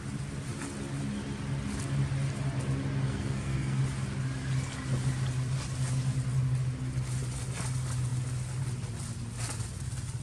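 A motor engine running steadily, a low hum that is strongest in the middle and eases off near the end, with light crackles of dry leaves scattered through it.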